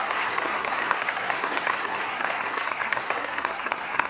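Audience applauding steadily in a large hall, a dense patter of many hands clapping at once.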